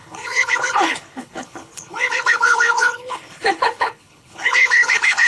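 Tabby cat yowling, three long drawn-out meows of about a second each, with short gaps between them.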